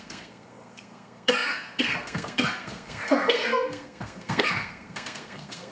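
Harsh coughing in a run of sudden bursts, starting about one and a half seconds in and dying away about four and a half seconds in: the spice of very hot chicken wings just eaten catching in the throat.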